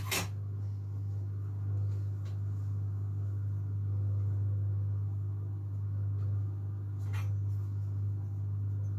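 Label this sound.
kitchen utensils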